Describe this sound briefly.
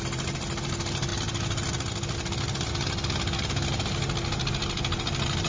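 Small boat's engine running steadily at an even speed, with a fast, regular beat.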